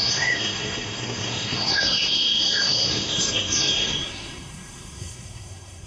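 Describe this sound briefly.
Forest ambience of birds chirping and whistling over a steady hiss.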